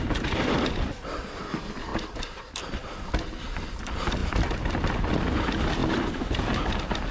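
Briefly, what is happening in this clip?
Mountain bike riding down a rough trail: tyres rolling over dirt and rock with a steady rushing noise, and the bike rattling and clattering with many sharp clicks and knocks.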